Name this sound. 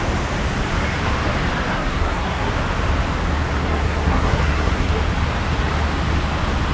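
ambient noise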